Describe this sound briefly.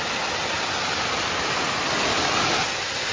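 Water from a garden hose spraying onto a Fjallraven Abisko 1 tent's flysheet, heard from inside the tent as a steady rush like heavy rain.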